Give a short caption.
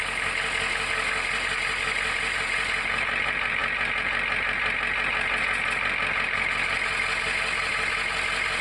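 Ford F-350 running with its transmission engaged in gear: a steady mechanical whir with a fast, even rattle beneath it. This is the noise that comes whenever the transmission is put in a gear.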